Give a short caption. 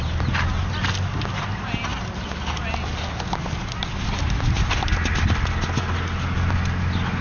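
Hoofbeats of a horse cantering on a sand arena.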